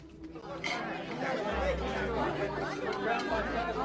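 A group of people talking over one another, an overlapping babble of voices with no single speaker standing out. It is quieter for about the first second, then the chatter swells and carries on.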